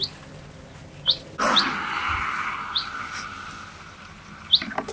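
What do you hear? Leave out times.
Bird chirping.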